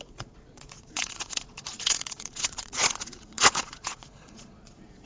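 Foil wrapper of a Donruss Elite football card pack crinkling as it is torn open and peeled off the cards: a run of sharp crackles from about half a second in until about three and a half seconds in.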